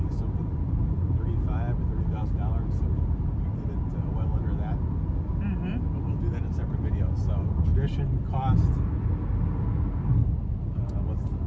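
Steady low rumble of road and engine noise inside a moving car's cabin at highway speed, with a few bits of quiet talk over it.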